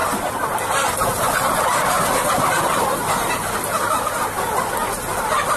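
A large flock of penned chickens clucking and chattering continuously, many birds calling over one another.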